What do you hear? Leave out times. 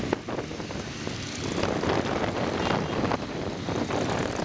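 Motorcycle engines running while riding in a group, led by the camera bike's own Suzuki Bandit, mixed with wind noise on the microphone.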